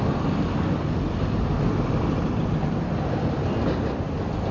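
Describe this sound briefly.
Matador ME210LC-1 crawler excavator's diesel engine running under load as it digs soil, with a dense mechanical rumble.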